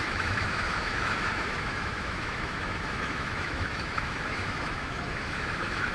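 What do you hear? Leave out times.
Steady rush of river water, with a few faint knocks and splashes scattered through.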